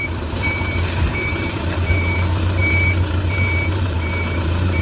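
Reversing alarm of a box delivery truck beeping steadily, one high tone about every three-quarters of a second, over the truck's engine running at low speed as it backs up.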